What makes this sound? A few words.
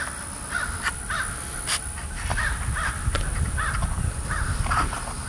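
animal call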